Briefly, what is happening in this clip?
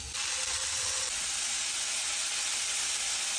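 Burger patty sizzling in a hot frying pan.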